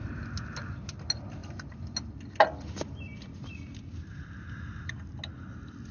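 Irregular metal clicks and clinks of hand tools working on a bolt of the engine torque mount bracket, with one sharper metallic clank and a short ring about two and a half seconds in. A low steady rumble sits underneath.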